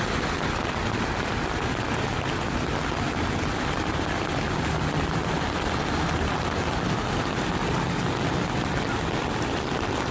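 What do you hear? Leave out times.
Heavy rain in a steady downpour, countless drops hitting flood water and the ground close by.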